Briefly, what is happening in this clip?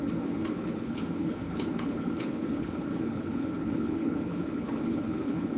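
A steady low mechanical drone runs while a control arm bushing is pressed in.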